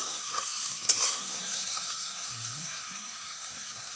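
Chopped vegetables sizzling in a hot metal kadai, a steady hiss, with a couple of short knocks of the stirring ladle near the start and about half a second in.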